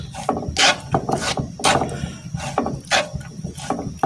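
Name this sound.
spatula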